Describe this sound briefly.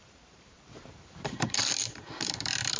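Socket wrench ratchet clicking in several short spells as the instrument cluster's retaining bolts are undone, with lighter handling clicks between.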